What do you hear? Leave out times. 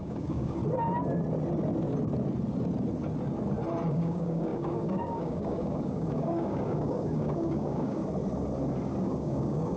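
Steam tank locomotive at a shed.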